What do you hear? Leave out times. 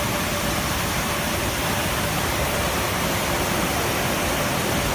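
Automatic tunnel car wash equipment running.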